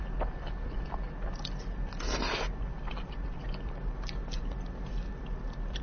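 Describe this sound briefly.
Close-miked eating of spicy fried noodles and glazed chicken wings: steady chewing and wet mouth clicks.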